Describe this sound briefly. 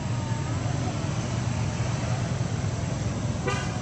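Steady low rumble of road traffic.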